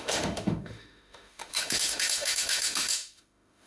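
The mechanism of a hand-held cannelloni filling gun clicking in a quick run for about a second and a half as it presses minced beef filling into a pasta tube. Fainter handling noises come just before it.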